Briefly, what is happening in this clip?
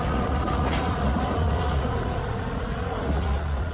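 Tractor's diesel engine running steadily as the tractor moves slowly, with a steady whine over its low hum.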